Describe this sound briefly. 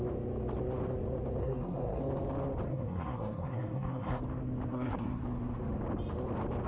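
Motorcycle engine running while riding in traffic, its pitch falling early on as it slows.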